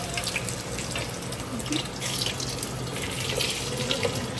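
Hot oil sizzling and crackling as blackened ingredients fry in a clay pot and are turned with metal tongs, over a steady low hum.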